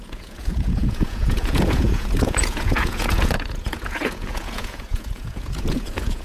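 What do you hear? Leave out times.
Yeti SB6c mountain bike riding fast down a rough dirt trail: tyres rolling over roots and rocks, with irregular knocks and rattles from the bike as it bounces over the bumps. A heavy low rumble of wind and jolting runs underneath on the chest-mounted camera.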